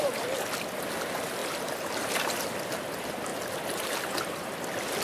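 Steady rushing of the Kenai River's fast current along the shallow bank edge.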